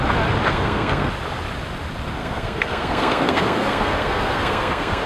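Ocean surf washing in over the shallows of a beach, a steady wash that eases briefly and surges again about three and a half seconds in.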